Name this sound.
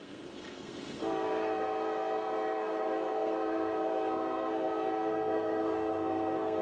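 train horn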